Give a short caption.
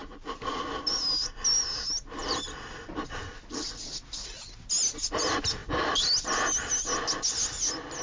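Rats squeaking.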